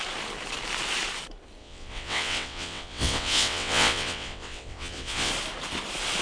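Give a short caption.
Irregular crunching and rustling noises.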